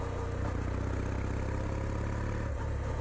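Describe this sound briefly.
2020 Kawasaki W800's air-cooled parallel-twin engine running as the motorcycle is ridden, its note shifting several times as engine speed changes.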